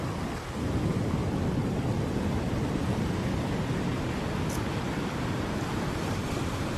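Steady low rumble of ocean surf on the beach, mixed with wind buffeting the microphone, getting a little louder about half a second in.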